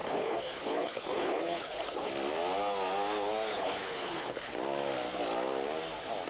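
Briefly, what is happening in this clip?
Sidecar trials outfit's motorcycle engine revving up and down over and over, pitch rising and falling in quick surges as the crew fights through a muddy section.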